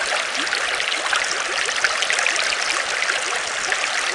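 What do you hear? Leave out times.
Steady bubbling of aquarium water: a continuous dense fizz of many small bubbles popping at an even level.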